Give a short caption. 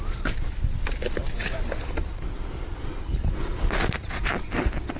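Irregular scuffs, rustles and clicks close to the microphone over a low wind rumble.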